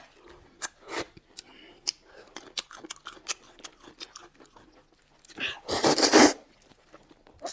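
Close-miked eating sounds: chewing with many small wet clicks and smacks, then a loud slurp of noodles about five and a half seconds in, followed by a second, shorter burst of slurping a couple of seconds later.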